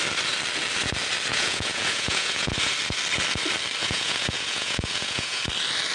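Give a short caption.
Canned pineapple slices sizzling in a stainless steel frying pan: irregular sharp pops and crackles over a steady hiss.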